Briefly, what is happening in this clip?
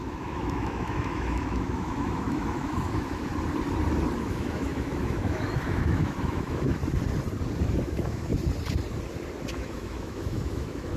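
Road traffic on a city street: a steady low rumble.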